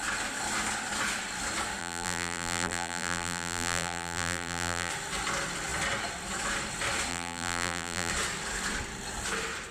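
Manual chain hoist being hauled hand over hand: the steel hand chain rattles and clatters through the hoist as it lifts a heavy welded steel part. The rattling stops near the end.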